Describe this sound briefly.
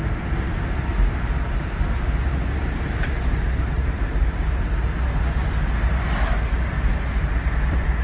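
Steady low rumble of vehicle engines and road noise, heard from inside a car as military pickup trucks drive past.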